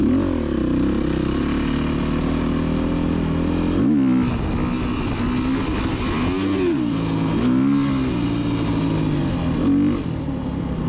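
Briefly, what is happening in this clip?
Dirt bike engine heard on board while riding, running steadily.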